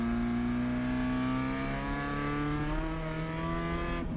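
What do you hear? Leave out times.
Mazda Miata's 1.6-litre four-cylinder engine heard from inside the cabin under hard driving, its pitch climbing and falling again and again as the driver accelerates, lifts and shifts gears, with steady tyre and road noise underneath.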